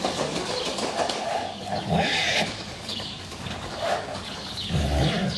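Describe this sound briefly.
A grey horse cantering loose on a sand arena: a run of irregular hoofbeats in the sand.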